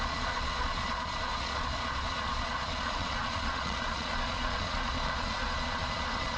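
Electric drill running steadily with a constant whine, spinning the Mercruiser 4.3's oil pump to prime the engine; oil pressure is up.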